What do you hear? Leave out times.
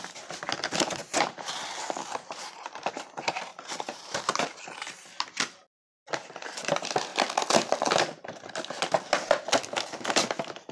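Toy monster truck pack's cardboard and plastic blister packaging being opened by hand.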